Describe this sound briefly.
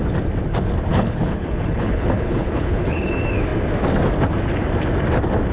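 Onboard sound of an engineless soapbox car rolling downhill, its wheels and body rumbling and rattling over rough asphalt as it gathers speed, growing slightly louder.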